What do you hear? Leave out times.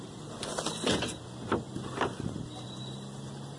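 Rummaging in a dumpster: a run of knocks and rustles from trash bags and cardboard being handled.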